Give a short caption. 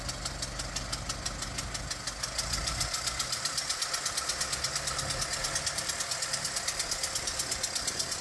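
1924 Ford Model T coupe's four-cylinder flathead engine running with a fast, even putter as the car drives at low speed.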